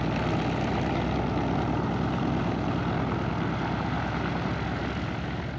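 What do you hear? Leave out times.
Hawker Fury II's Bristol Centaurus XVII, an 18-cylinder sleeve-valve radial engine, running at taxiing power: a steady low drone with propeller noise.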